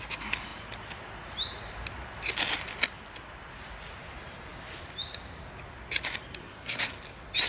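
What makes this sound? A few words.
ferro rod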